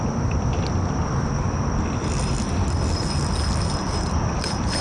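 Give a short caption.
Insects trilling in a steady, high-pitched drone, with short, higher buzzing flurries coming and going on top.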